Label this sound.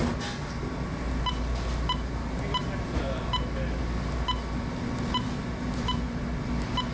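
keypad beeper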